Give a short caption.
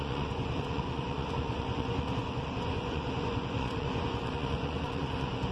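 Steady machinery hum, like an engine idling, over the crackle of steel beams being arc-welded.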